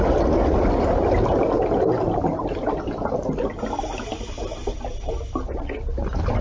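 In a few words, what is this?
water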